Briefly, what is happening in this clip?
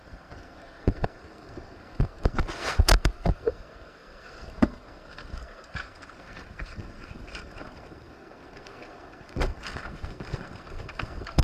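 Kayak on white water: river water rushing and splashing around the hull, with wind buffeting the microphone.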